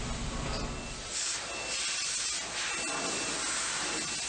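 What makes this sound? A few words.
spray gun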